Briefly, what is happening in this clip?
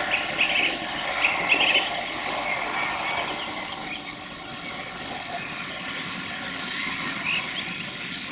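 A steady, high-pitched chorus of crickets.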